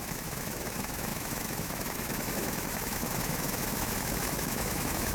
Fluttering Fountain, Houston, Texas - Fluttering Fountain @ Houston Museum of Natural Science
Water spilling off of a rounded, grooved edge - influenced by gusts of wind. People talking, airplane, moderate traffic noise.
Tascam DR100 MK2 internal uni mics
Texas, United States of America, 5 March 2013